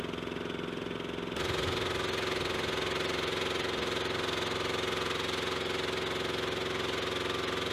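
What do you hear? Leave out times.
A few light knocks and clatters.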